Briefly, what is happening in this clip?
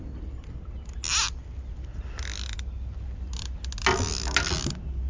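A rod and baitcasting reel being handled: ratcheting clicks, one sharp click and several short hissing rushes over a steady low rumble, with faint bird chirps.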